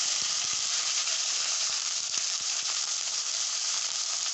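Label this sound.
frying fish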